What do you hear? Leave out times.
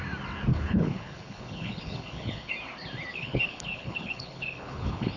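Birds chirping faintly in the background, with low thuds on the microphone.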